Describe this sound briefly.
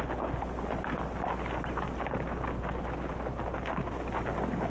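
Footsteps and horse hooves crunching and clopping irregularly over stony ground.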